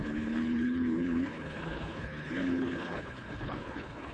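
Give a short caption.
Dirt bike engine, recorded from the bike itself, revving up and down continually as the throttle is worked over the trail.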